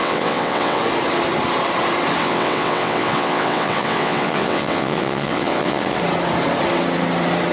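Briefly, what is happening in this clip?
Automatic PDQ Tandem RiteTouch car wash at work: large rotating wraparound brushes scrubbing the car amid spraying water, over a steady machine hum with a faint whine.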